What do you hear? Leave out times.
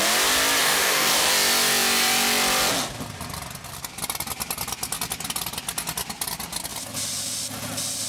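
Drag car doing a burnout.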